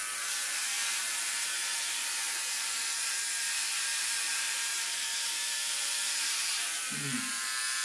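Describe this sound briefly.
Philips OneBlade electric trimmer running with a steady buzz while shaving through shaving foam in a wet shave.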